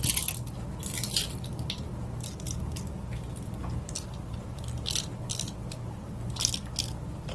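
A spice shaker of seasoned pepper being shaken: faint, short dry rattling shakes of granules, coming in irregular bunches.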